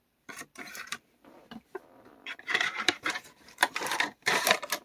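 HeroClix booster packaging and its cardboard case being handled, rustling and scraping in a run of short, irregular bursts.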